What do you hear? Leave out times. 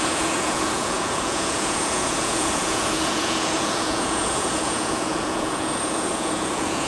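Jet aircraft turbine running steadily: an even rushing noise with a constant hum and a faint high whine, unchanging throughout.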